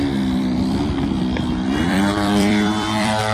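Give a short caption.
Large radio-controlled aerobatic airplane flying overhead, its propeller drone rising and falling in pitch as the throttle is worked through manoeuvres.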